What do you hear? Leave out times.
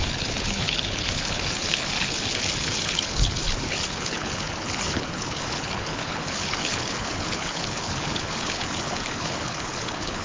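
Steady sizzling of food frying in oil in a pan over a wood fire.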